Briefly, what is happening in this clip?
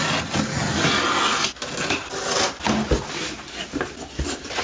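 HO scale model train running on track: a steady whirring hiss of motors and wheels that starts and stops abruptly several times, between which come stretches of irregular clicking and clatter.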